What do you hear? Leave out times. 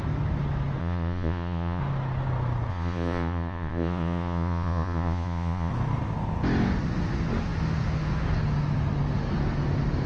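Single-cylinder four-stroke dirt bike engine running under way, its note rising and falling repeatedly as the throttle opens and closes through the ride.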